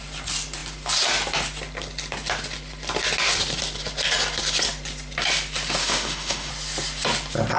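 Kraft paper envelope being opened and handled, with irregular bursts of paper rustling and crinkling. Near the end, sticker sheets slide out of it.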